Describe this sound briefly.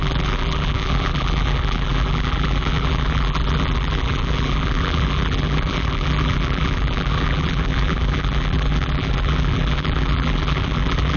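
Heavy wind buffeting on the camera at racing speed, loud and unbroken, with the Royale S2 sports racer's engine faintly heard underneath, its pitch repeatedly rising and dropping through the gears.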